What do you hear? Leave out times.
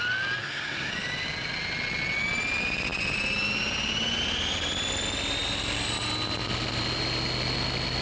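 Align T-Rex 500 electric RC helicopter spooling up on the ground.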